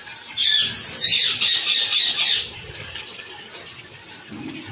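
A bird squawking: a harsh burst of rapid, high-pitched calls lasting about two seconds, starting just under a second in.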